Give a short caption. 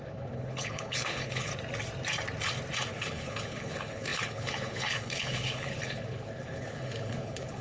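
Eggs cracked into a ceramic frying pan and frying.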